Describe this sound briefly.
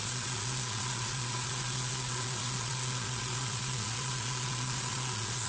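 Small fishing boat's engine running steadily under way, a constant low drone with the rush of water and wind over it, heard from inside the cabin.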